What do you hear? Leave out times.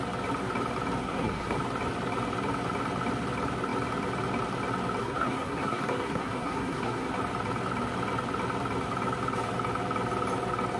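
Bosch diesel injection pump test bench running steadily, driving a Mitsubishi 6D16 in-line injection pump: a constant high whine over a dense mechanical hum.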